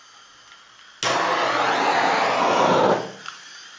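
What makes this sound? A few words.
hot-air blower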